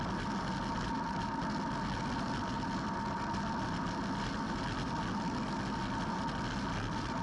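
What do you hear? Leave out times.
Wind rushing over the microphone of a camera on a road bike descending at speed: a loud, constant rumble with a steady whining tone running through it.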